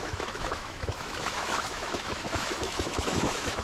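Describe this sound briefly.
Shallow water sloshing and splashing among dry, standing corn stalks, with a busy run of crackling and rustling from the stalks and husks being brushed.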